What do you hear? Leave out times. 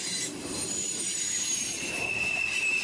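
A train passing close by, its steel wheels squealing on the rails over a steady rumble and clatter. Several thin, high-pitched squeals come and go as it passes.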